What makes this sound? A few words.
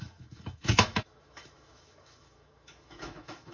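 power plug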